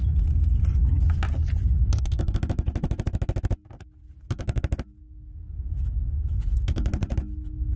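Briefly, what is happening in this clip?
Small metal parts being handled on a workbench as a wire wheel brush is fitted onto its arbor shaft: clicks and scrapes, one loud knock, and short spells of rapid rattling, over a low steady hum.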